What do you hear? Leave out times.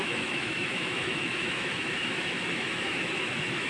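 Steady, loud rumbling noise with no rhythm and no change in level.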